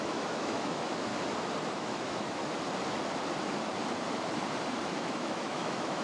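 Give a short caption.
Swollen, muddy river running fast over boulders and through rapids: a steady, loud rush of water.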